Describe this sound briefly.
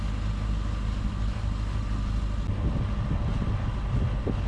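Sailboat's inboard engine running steadily while motoring in a calm, a low hum with a steady drone above it; the sound shifts abruptly several times.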